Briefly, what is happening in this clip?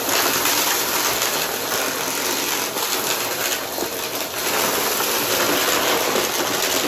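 Upright vacuum cleaner running steadily on a rug.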